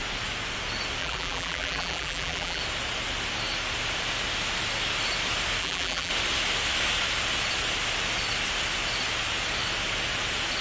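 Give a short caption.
Steady, dense chorus of calling insects, a continuous shrill hiss.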